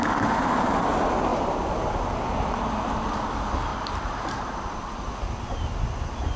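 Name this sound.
robotic mower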